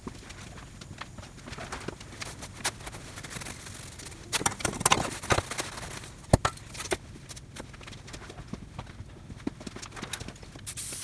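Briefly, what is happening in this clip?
A round abrasive puck scrubbed by hand along the rusty steel blade of a crosscut saw, in a run of loud hissing back-and-forth strokes of uneven length, to scour off rust.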